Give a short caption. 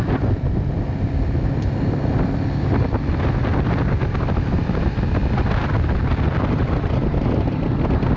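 Vehicle engine running steadily while riding along a gravel road, with wind buffeting the microphone.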